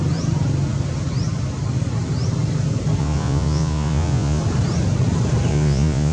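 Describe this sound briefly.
Steady low rumble.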